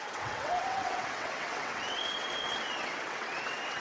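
Large audience applauding, steady dense clapping.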